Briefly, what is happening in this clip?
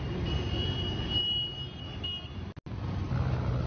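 City road traffic: vehicle engines running and road noise.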